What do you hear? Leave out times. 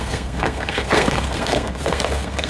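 Stiff sego gele headwrap fabric crinkling and rustling in irregular crackles as it is folded and pleated around the head.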